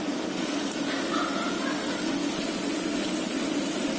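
Capsicum and onion frying in a wok over a gas burner: a steady sizzling hiss over a continuous low hum.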